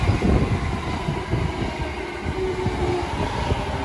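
Electric commuter train rolling past close by along the platform: a steady rumble with uneven low knocks from the wheels and a faint steady hum over it.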